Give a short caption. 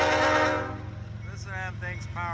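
Diesel freight locomotive's multi-chime air horn sounding a long blast, a short blast and another long blast. Under it runs the steady low rumble of passing Union Pacific locomotives and freight cars.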